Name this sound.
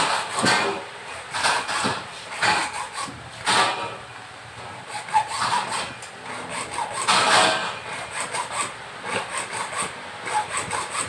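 hacksaw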